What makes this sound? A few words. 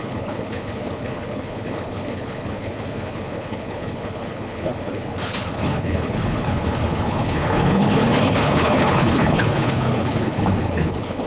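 bus engine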